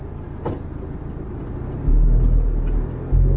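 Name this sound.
minibus engine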